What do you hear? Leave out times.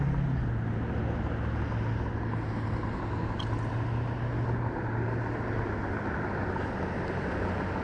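Steady noise of road traffic heard from a moving bicycle.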